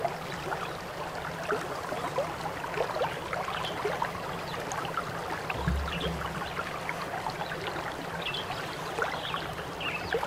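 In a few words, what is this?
river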